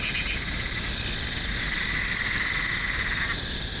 Frogs and cicadas orchestra at mid night. Recorded with Zoom H1 stereo recorder.
Coomba Park NSW, Australia